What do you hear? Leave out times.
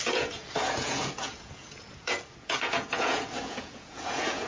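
Clanks and knocks of a small steel tent wood stove being worked by a gloved hand: the firebox door unlatched and swung open, the fire tended, and the door shut and latched again. Many separate sharp metallic knocks, some briefly ringing.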